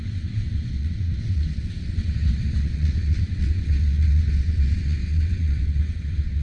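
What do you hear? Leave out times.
Tank cars of a freight train rolling past.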